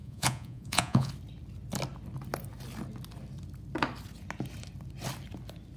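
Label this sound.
slime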